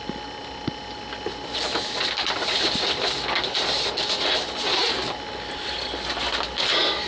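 Soft, irregular rustling and shuffling handling noises from someone moving about, over a faint steady electrical hum, starting about one and a half seconds in.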